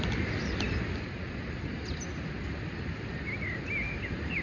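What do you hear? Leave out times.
Outdoor rural ambience.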